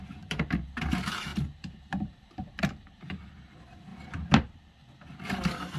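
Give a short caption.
A drawer being pushed by hand onto its metal drawer slides: a series of knocks and clicks with short sliding scrapes, as it does not yet go in easily.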